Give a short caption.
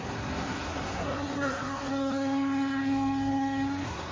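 Passenger train approaching.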